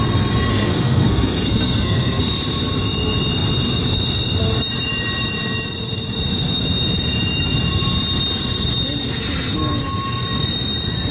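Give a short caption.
Steel wheels of a CSX intermodal freight train squealing against the rail as the cars roll through the curve of a wye. Several shrill tones hold and shift over one another, above a steady low rumble of the passing cars.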